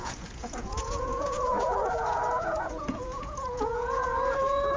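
A flock of chickens clucking, with several long, drawn-out, wavering calls overlapping one another.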